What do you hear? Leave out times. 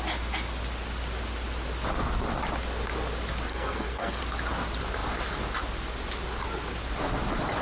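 A tortoiseshell cat scrambling and pouncing on a blanket.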